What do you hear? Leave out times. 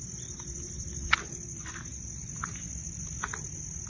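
Steady high-pitched insect chorus droning without a break, over a low rumble, with a few sharp clicks scattered through it.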